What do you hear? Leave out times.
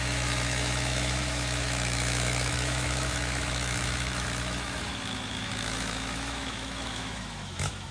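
Ford New Holland 6610 tractor's four-cylinder diesel engine running steadily under load while pulling a disc plough through the soil.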